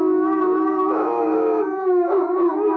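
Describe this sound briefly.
Dogs howling together in long, held notes that waver slightly in pitch, with several voices overlapping.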